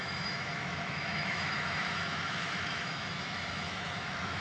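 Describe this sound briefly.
Small camera drone's electric motors and propellers whining steadily in flight.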